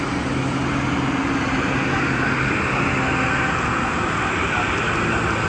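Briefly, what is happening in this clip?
Steady outdoor background noise with a faint low hum, even throughout, with no distinct events.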